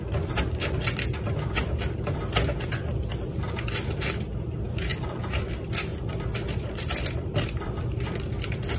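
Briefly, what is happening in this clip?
A utensil scraping the flesh of a baked spaghetti squash into strands: a fast, irregular run of scratchy scrapes and light clicks, with brief pauses between strokes.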